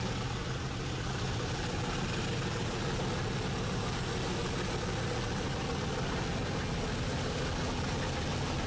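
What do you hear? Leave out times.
Class 50 diesel locomotive's English Electric 16CSVT V16 engine working hard ahead of the coach, mixed with wind buffeting and wheel clatter.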